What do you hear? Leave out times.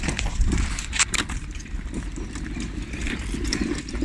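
Rumbling clatter of a child's hard plastic ride-on toy car rolling over brick paving, with many small knocks.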